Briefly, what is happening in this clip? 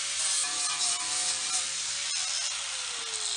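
Handheld angle grinder grinding on steel discs, cleaning up the remains of old welds: a steady motor whine over a grinding hiss.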